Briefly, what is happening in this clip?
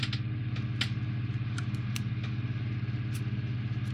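Steady low hum in the background, with a few faint, light clicks from small plastic model parts being handled.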